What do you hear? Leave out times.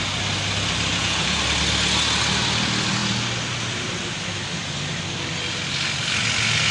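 Road traffic: motor vehicles' engines humming and tyre noise.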